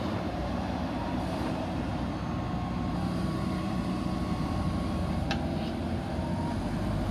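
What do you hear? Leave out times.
A JCB 3DX Super backhoe loader's diesel engine runs under load as the backhoe arm digs, its note shifting as the hydraulics work, with a few brief knocks.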